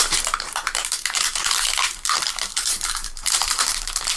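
Foil wrapper of a Hidden Fates Pokémon booster pack crinkling as it is torn open by hand, a dense run of quick crackles.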